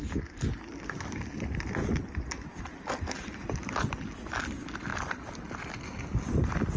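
Scattered faint crunches and clicks as a Tesla Model X rolls slowly forward under Summon with no one inside: tyres on gritty asphalt, mixed with footsteps on the pavement. The sounds grow louder near the end.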